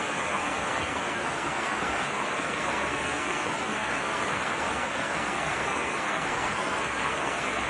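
Steady, even rushing hiss of outdoor background noise, with no separate knocks or other events standing out.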